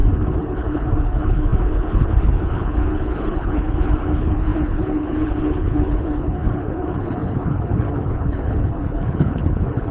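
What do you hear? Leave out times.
Wind buffeting the microphone of a handlebar-mounted camera on a moving bicycle.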